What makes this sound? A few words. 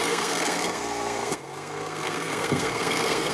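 flywheel motor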